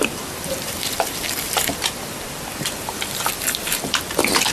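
Water from a plastic bottle being poured onto dry vermiculite and soil in plastic cups, giving faint, irregular crackles and ticks as it soaks in.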